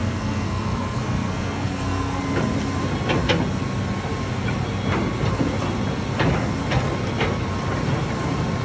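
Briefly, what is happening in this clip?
Hitachi excavator's diesel engine and hydraulics running steadily, with a held whine, while it tears down a house.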